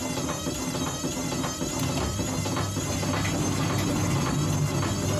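Zanussi ZWF16070W1 front-loading washing machine drum spinning, its motor whine wavering up and down in pitch while the drum rumble grows louder.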